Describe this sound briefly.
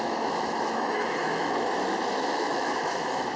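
Steady city traffic noise as a New Flyer C40LF CNG transit bus turns through the intersection, its engine running.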